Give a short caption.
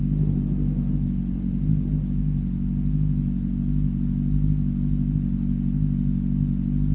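BMW S1000RR inline-four with an M4 exhaust running at a steady cruise, heard as an even, muffled low drone that holds its pitch without revving up or down.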